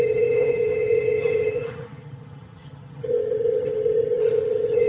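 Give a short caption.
Telephone ringing.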